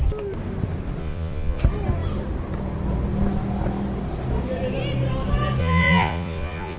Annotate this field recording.
All saturdays there is a vegetable market.